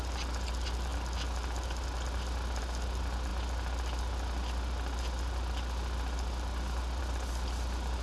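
Idling semi-truck diesel engine heard inside the cab: a steady low hum that does not change, with a few faint chewing and mouth clicks over it.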